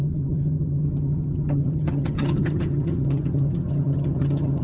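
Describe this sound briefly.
Rally car engine heard from inside the cabin on a snowy gravel stage.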